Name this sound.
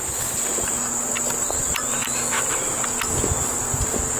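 cricket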